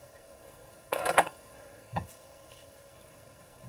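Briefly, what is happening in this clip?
Small clicks and taps from hands and tools working a fly at a fly-tying vise, scattered and sparse.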